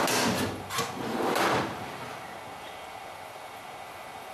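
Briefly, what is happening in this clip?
Rummaging at a workshop storage cabinet.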